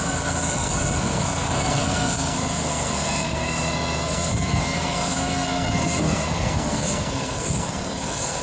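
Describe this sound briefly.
Roboflail 1 remote-control slope mower running steadily under load as its flail cuts thick, dense grass, the engine note wavering slightly, with a few dull thumps along the way.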